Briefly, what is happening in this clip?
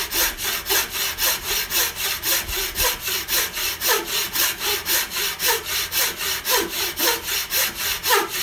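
Wooden frame saw (bow saw) cutting through a small block of wood held in a clamp, in a steady rhythm of back-and-forth strokes.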